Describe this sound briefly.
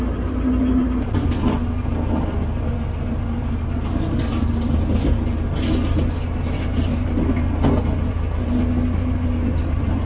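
Old 12-ton six-wheel road grader's engine running steadily under load as the machine drives and grades a dirt track, with a low rumble.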